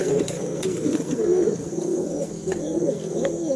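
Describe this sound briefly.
Male domestic pigeon cooing over and over, calling for a hen.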